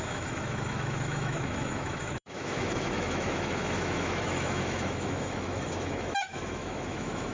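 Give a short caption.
Van engine and road noise heard from inside the cab in slow town traffic.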